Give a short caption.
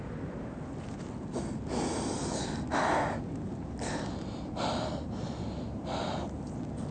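A man gasping and breathing hard in pain from a knee injury.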